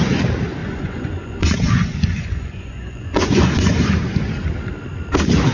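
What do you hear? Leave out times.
Fireworks display.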